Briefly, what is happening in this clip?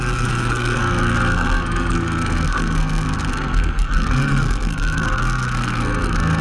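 Honda NT700 Deauville's V-twin engine running steadily under way.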